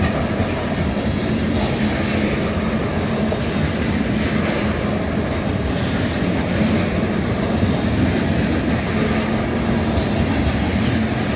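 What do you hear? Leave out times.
Covered grain hopper cars of a freight train rolling past: the steady, even noise of steel wheels running on the rails.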